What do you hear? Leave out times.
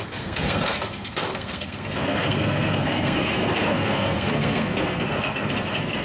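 Heavy machinery running with dense rattling and clattering.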